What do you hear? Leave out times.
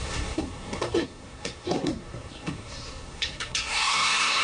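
A 1500-watt electric heat gun run from the van's inverter as a load test. First come a few clicks and knocks of handling.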